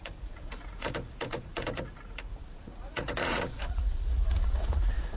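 Light scattered ticks of graupel pellets striking glass over a steady low rumble, which swells about three and a half seconds in.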